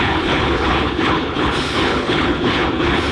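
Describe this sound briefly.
Small steam locomotive chuffing as it gathers speed.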